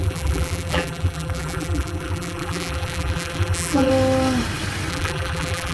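Bean sprouts, minced fish and spring onion sizzling in a wok as a metal spatula stirs and tosses them, with a sharp click a little over half a second in and a brief pitched hum about three and a half seconds in.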